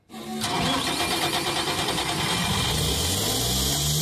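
Deutz common-rail diesel engine of a Sullivan screw compressor starting: a brief crank, then it catches about half a second in and runs, its speed climbing over the next few seconds before levelling off.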